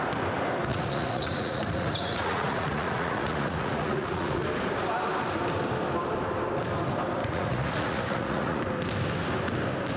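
Several basketballs bouncing on a hardwood gym floor, the bounces overlapping and echoing in the large hall, with indistinct voices and a few short high squeaks, about a second in and again near seven seconds.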